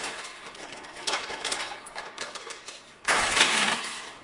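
Coin pusher machine: metal coins clicking and sliding against each other as the pusher shelf shoves them forward, with a louder rush of jingling coins a little over three seconds in.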